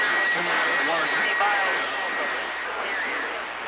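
A man's voice coming over a two-way radio receiver, weak and garbled in heavy static, the speech barely readable. A steady high whistle sits over it for the first half.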